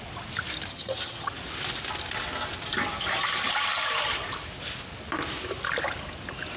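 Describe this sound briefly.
Water poured from a plastic mug into a large metal cooking pot.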